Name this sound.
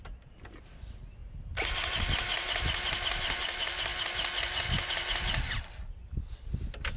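grease gun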